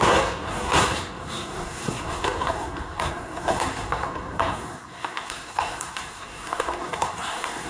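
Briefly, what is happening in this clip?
Light clicks, knocks and rubbing of plastic as a Hozelock hose reel is handled: the crank handle worked and the garden hose fed onto the reel drum.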